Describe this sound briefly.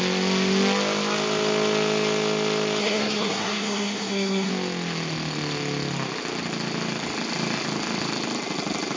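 Yamada FZ 53 four-stroke glow model engine with propeller starting on its first run after a rebuild: a few short bursts.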